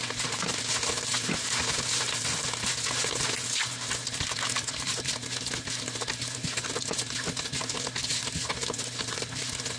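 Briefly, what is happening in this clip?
Silicone spatula stirring and scraping a thickening flour, butter and pomegranate-syrup halwa paste around a nonstick pan: irregular soft taps and squelches.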